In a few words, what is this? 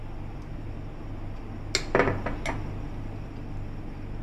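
dishes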